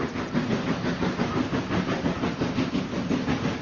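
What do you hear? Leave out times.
NCB No. 49, a 1943 Robert Stephenson & Hawthorns saddle-tank steam locomotive, working hard with a train.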